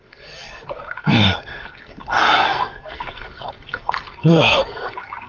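A man gasping and huffing sharp breaths from the shock of freezing lake water, a burst every second or two, some with a falling voiced groan, with water sloshing faintly around him.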